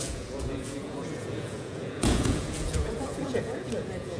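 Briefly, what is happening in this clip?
Judo bout on tatami mats.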